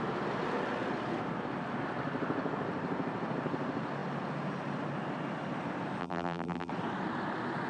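Steady city street traffic noise, a constant wash of engines and passing vehicles.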